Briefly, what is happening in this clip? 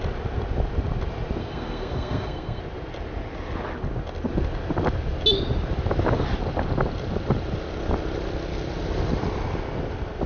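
Honda scooter cruising at about 45–50 km/h: steady engine and road rumble with wind buffeting the microphone.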